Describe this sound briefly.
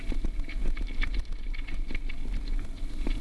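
Mountain bike running fast down a gravel and dirt trail, heard from on the bike: a constant deep wind rumble on the microphone with steady rattling and knocks as the tyres run over stones and roots.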